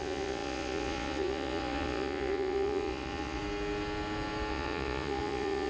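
Yamaha YZF-R6's 600 cc inline-four engine running hard at high revs under racing throttle. Its pitch stays nearly level, with brief dips about one and a half seconds in and again about five seconds in, over wind rush.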